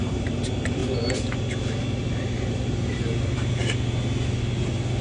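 Steady low hum of room tone with a few faint clicks.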